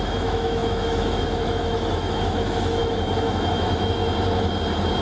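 WDP4 diesel locomotive approaching slowly, its EMD two-stroke V16 engine running with a deep drone and steady high whine tones over it: the turbocharger 'scream' this class is known for.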